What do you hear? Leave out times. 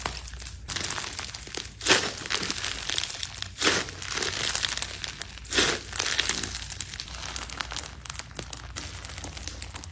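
Slime being squeezed and kneaded by hand, giving a dense crackling with sharp pops.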